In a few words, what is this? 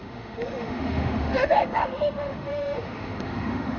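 woman's voice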